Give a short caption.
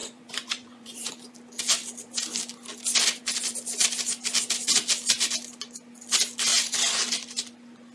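A plastic chisel scraping and picking at a hardened sand block from a dig-it excavation kit, in quick runs of scratchy strokes and clicks over a plastic tray.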